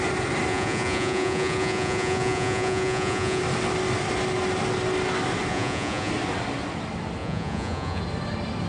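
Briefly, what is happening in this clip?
A train running past with a rumble and a steady whine.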